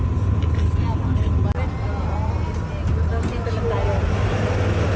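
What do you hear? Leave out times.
Boat engine running with a steady low drone as the boat cruises.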